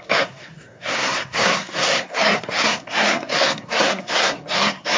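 Galvanized metal drum being twisted back and forth in a wooden tub of salted ice chunks, grinding against the ice in rhythmic scraping strokes about two and a half a second. It is being churned so that the sugar-and-water mix inside freezes.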